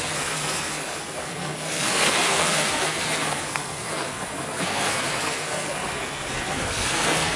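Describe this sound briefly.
Small waves breaking and washing up onto a sandy beach.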